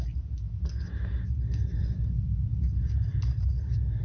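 Steady low rumble of a jet aircraft passing overhead. Over it come faint scraping and small clicks as a tripod screw is turned by hand into the aluminium base plate of a phone mount.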